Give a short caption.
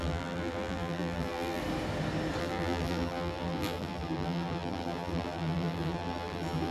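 A Jakarta MRT metro train pulling into an underground station and braking to a stop, with several high squealing, whining tones that shift in pitch as it slows.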